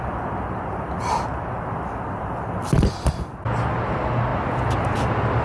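Two loud metallic clanks about three seconds in, the second a moment after the first, as heavy hex dumbbells are set down at the end of a set. Afterwards a steady low engine hum runs under the outdoor background noise.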